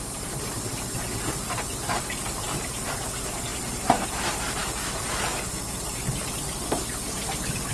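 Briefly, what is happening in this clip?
Kitchen tap running steadily into a sink. Occasional short, light clinks and knocks come from things being handled in the sink.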